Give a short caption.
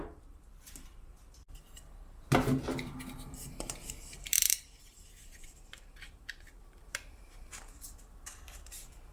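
An LED bulb being twisted in its plastic lamp socket.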